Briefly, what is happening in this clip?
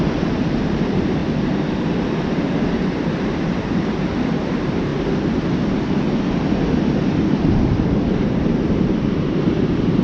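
Ocean surf breaking and washing on the beach, with wind on the microphone.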